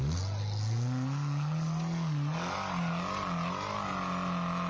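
Small four-wheel-drive's engine revving up hard and held at high revs, the pitch wavering, as it labours up a steep muddy slope.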